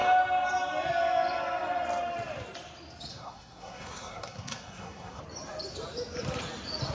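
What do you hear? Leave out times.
Basketball game in a gym: a ball bouncing on the court with repeated knocks, mixed with indistinct players' shouts and calls echoing in a large hall.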